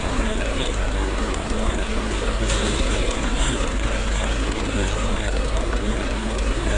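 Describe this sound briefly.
A spoon scraping and tapping as ground paste is emptied from a bowl into an aluminium kadai, a few faint scrapes over a steady hiss.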